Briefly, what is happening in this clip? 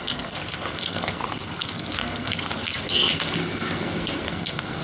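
Close-up chewing and eating of soft sticky rice cake, with sharp clicks of a metal fork on a glass plate.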